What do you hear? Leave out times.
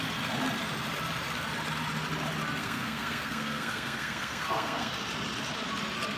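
Bachmann OO-gauge Maunsell N Class 2-6-0 model steam locomotive and coaches running along the layout track with a steady low hum, against faint background chatter.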